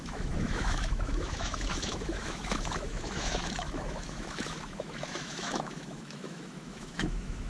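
Legs wading through shallow seawater: water sloshing and splashing with each step, roughly once a second.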